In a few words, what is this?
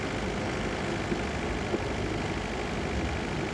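vehicle engine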